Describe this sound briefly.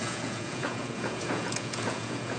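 Cylinder-arm leather patcher sewing machine stitching through a boot's leather upper.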